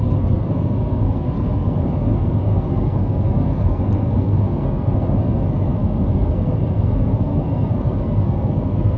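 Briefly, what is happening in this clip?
Steady jet engine and airflow noise heard inside an airliner cabin during the climb after takeoff: an even, deep rumble with a faint steady hum on top.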